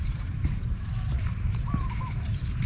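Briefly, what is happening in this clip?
Small animal calls repeating at an even pace over a low wind rumble on the microphone.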